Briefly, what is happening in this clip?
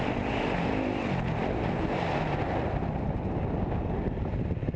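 Dirt bike engines on a trail ride, revving up and down through the gears with the pitch rising and falling again and again.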